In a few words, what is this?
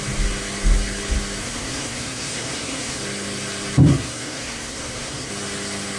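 washing machine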